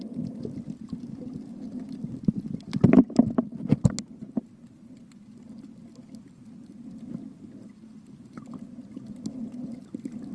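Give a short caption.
Muffled underwater sound from a submerged camera: a steady low rumble of moving water with slow swells and scattered clicks.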